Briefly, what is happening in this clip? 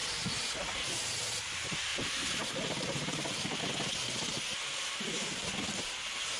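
A steady hiss, with faint voices and a few light clicks and knocks of wooden bed-frame posts and rails being handled and fitted.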